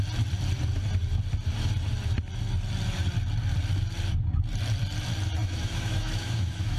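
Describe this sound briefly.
Demolition derby car's engine running hard, its pitch rising and falling as it revs up and down, heard from inside the stripped cab.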